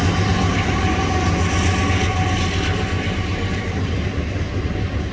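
Diesel-hauled freight train passing: a loud, steady low rumble of locomotives and rolling cars, with two humming tones that fade out about three seconds in.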